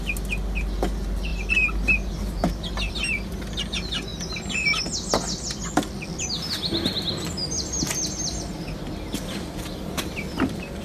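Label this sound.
chicken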